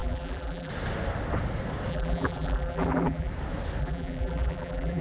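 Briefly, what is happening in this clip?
Wind buffeting the microphone at inline speed-skating race pace, over a steady low rumble.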